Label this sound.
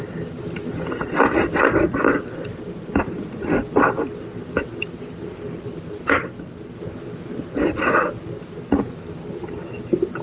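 knife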